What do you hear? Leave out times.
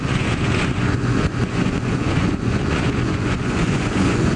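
Honda CG 150 Fan's single-cylinder four-stroke engine running steadily at cruising speed, heard from the rider's seat, with wind buffeting the microphone.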